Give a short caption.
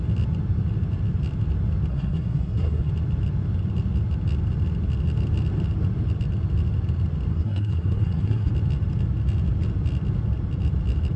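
Boeing 777-300ER's GE90 engines at takeoff thrust, heard from inside the cabin as a loud, steady deep rumble during the takeoff roll and initial climb.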